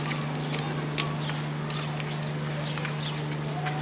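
Footsteps on a paved street, irregular light clicks about two a second, over a steady low hum.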